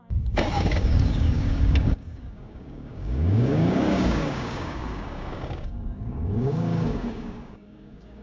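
Small Suzuki hatchback engine revving twice, its pitch rising then falling each time, as the car, sunk in soft sand, is driven while men push it. A loud rushing burst fills the first two seconds.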